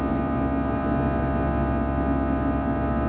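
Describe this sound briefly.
Airbus A320-214's CFM56-5B turbofan engines running steadily, heard from inside the cabin.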